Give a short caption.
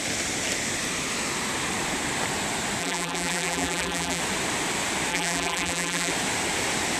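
Waterfall pouring down a rock face: a steady rush of falling water that grows gradually louder as the spray and plunge come closer.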